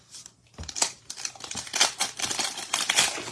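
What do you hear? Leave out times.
Trading-card pack wrapper crinkling and tearing as it is handled and opened.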